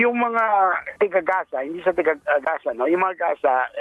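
A man speaking in Tagalog over a phone line, his voice thin and missing its upper range.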